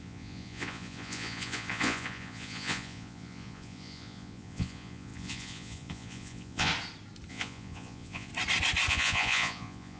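Large kitchen knife cutting raw chicken on a plastic cutting board: a few sharp knocks of the blade on the board, then near the end a quick run of rasping sawing strokes as the knife works through skin and joint.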